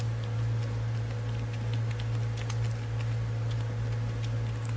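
Typing on a computer keyboard: faint, uneven keystrokes over a steady low electrical hum.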